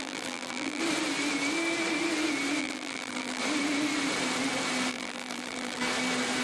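Steady hiss of heavy rain, with a man's voice through a microphone holding one long, drawn-out note of Quran recitation that rises slightly, then slowly falls and holds.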